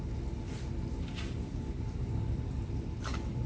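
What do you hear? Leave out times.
Frying pan on a lit gas burner, heating a little oil. The burner gives a steady low rumble, and there are a few light knocks of the pan on the stove.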